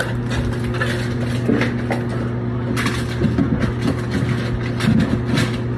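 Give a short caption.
Kitchen handling noises: scattered light knocks and clicks, some in quick clusters, over a steady low hum.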